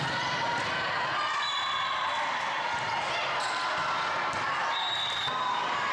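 Volleyball rally in a large gym: the ball is struck several times, sharp hits over the steady chatter and shouts of players and spectators around the courts.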